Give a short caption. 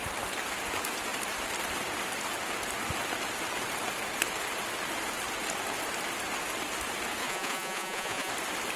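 Steady rain falling on leafy trees and shrubs.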